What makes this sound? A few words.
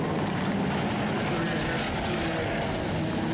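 race cars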